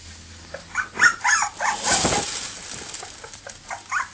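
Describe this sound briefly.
Bulloxer (bulldog–boxer mix) puppy whimpering in three bursts of short, high yips.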